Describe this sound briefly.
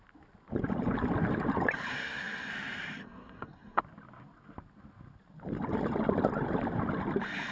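Scuba diver breathing through a regulator underwater.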